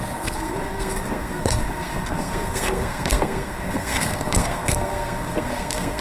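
Trading cards being handled: a few sharp, scattered clicks and snaps as cards are flipped through a stack and one is set down, over a faint steady hum.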